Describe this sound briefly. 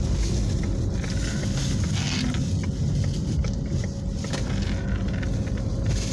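Car driving at steady speed, heard from inside the cabin: a steady low engine and tyre rumble with a faint steady whine and a few light knocks.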